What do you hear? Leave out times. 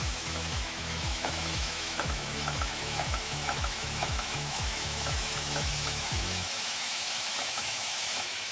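Chopped tomatoes and crushed ginger-garlic frying in hot oil in a nonstick kadhai, sizzling steadily, while a spatula stirs and scrapes through them with short soft clicks against the pan.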